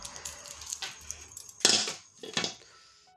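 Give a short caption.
Pliers prying at a plastic Bluetooth speaker casing.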